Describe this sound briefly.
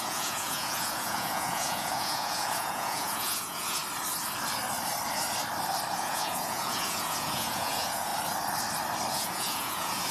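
Oxy-fuel heating torch burning steadily, a loud, even rushing flame noise as it preheats a cast iron pump housing for brazing.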